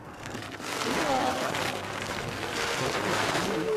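Plastic tarpaulin rustling and crinkling as it is pulled down off a structure, building up about a second in, with faint voices in the background.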